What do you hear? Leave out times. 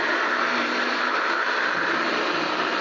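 Electric blender chopper running steadily at full speed, chopping chunks of raw peeled zucchini in its plastic bowl.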